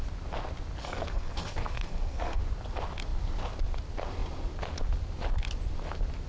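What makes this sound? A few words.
footsteps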